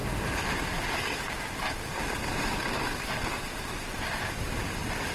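Skis sliding on packed, groomed snow: a steady hiss of the bases and edges on the snow, with a few short scrapes as the edges bite in the turns.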